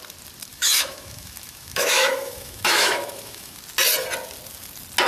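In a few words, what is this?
griddle frying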